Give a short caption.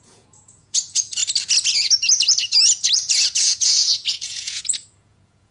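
Sogon (scimitar-babbler) calls: a few short, sharp high chirps.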